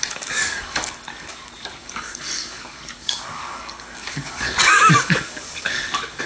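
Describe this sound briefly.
Wordless human vocal reaction to the sour candy.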